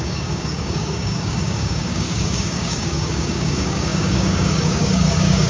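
A distant engine's steady low drone, growing louder over the last couple of seconds.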